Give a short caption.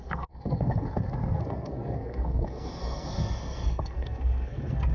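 Scuba regulator breathing underwater: slow breaths through the regulator with several bursts of exhaled bubbles rushing past, heard through the camera housing.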